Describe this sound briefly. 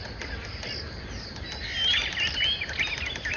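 Drongos calling: faint, repeated chirps and short upward-swept whistles.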